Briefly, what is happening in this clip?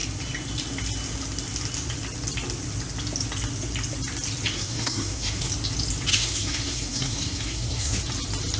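Stuffed capsicums sizzling steadily in hot oil in a kadhai, with faint scattered clicks as they are turned over with a spatula.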